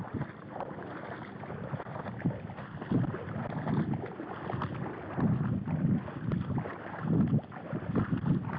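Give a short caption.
Someone wading through wet marsh grass and shallow water: swishing stems and sloshing underfoot in irregular steps, with wind on the microphone.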